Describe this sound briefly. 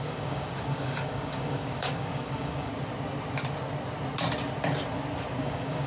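Flat iron being clamped and handled on hair: a few sharp clicks.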